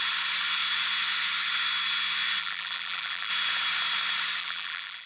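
Creality Falcon2 diode laser engraver running a marking pass: a steady airy hiss from the laser head's fan and air assist, with a thin high whine and a faint low hum. It fades out near the end.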